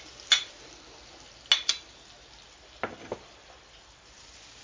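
Butter sizzling as it melts in a large metal wok, with a few short taps and scrapes of a metal spatula against the pan.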